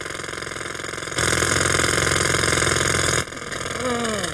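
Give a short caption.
Pneumatic jackhammer (road drill) hammering in a fast, steady rattle.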